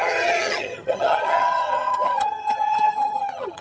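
Several young men yelling and cheering together, with two long drawn-out shouts held through the middle.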